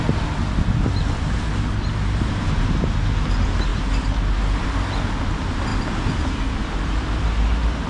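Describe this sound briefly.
Road traffic: cars and a van driving over a railroad grade crossing, a steady rumble of engines and tyres.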